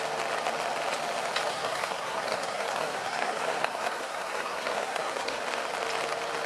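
Valmet 840.3 forwarder's diesel engine running steadily with a full load of logs aboard. Over the engine hum lies a dense crackling noise with scattered sharp clicks.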